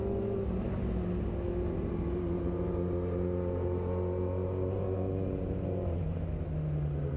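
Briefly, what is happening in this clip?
Kawasaki Z900's inline-four engine and exhaust running loud and steady at low speed in traffic, heard from the saddle, its pitch rising and falling gently with the throttle.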